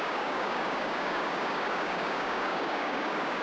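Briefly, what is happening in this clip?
Steady rushing noise.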